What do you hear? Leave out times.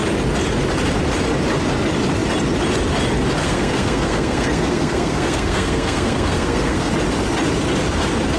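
New York City Subway R62A train running on an elevated steel structure: a loud, steady rumble with regular wheel clicks over rail joints. Later on, thin high-pitched wheel squeals come in over the rumble.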